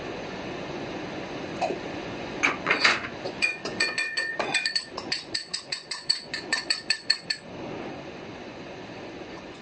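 Metal utensil clinking and scraping against a small ceramic bowl: a quick run of clinks, several a second with a ringing note, for about five seconds, starting about two and a half seconds in.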